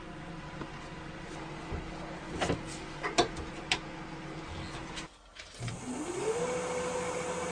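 A few light clicks and knocks, then a wood lathe's motor spinning up with a rising whine that levels off into a steady run.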